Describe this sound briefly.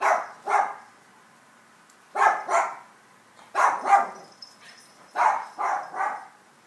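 A dog barking in groups of one to three short barks.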